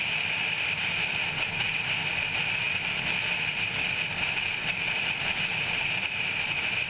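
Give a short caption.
A Honda Civic 1.5 at speed, heard from a roof-mounted camera.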